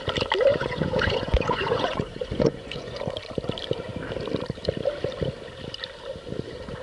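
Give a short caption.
Muffled water sounds heard through an action camera held underwater: irregular gurgling and rushing with many small knocks.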